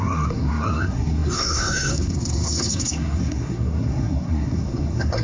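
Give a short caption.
Baby monkey squeaking: clusters of short, high cries that rise and fall in pitch, over a steady low background rumble.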